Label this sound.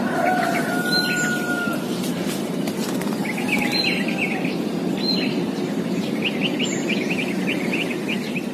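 bulbul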